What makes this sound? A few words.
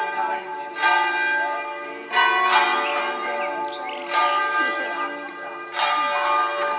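church bell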